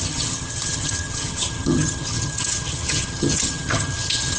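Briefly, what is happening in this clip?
Sticky pizza dough being pulled, stretched and pressed by hand on a floury stone worktop: faint squelching and tearing with scattered soft thumps.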